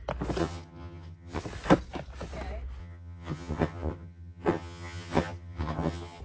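Plastic storage drawers being slid open and shut, with a string of sharp plastic clacks and knocks about once a second, the loudest at the start and about two seconds in.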